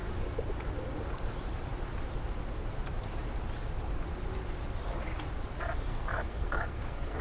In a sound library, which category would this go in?
Soundscapes > Urban